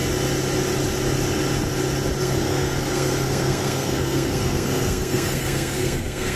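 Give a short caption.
Outboard motor on a small boat running steadily at speed, a constant engine drone over a rushing hiss.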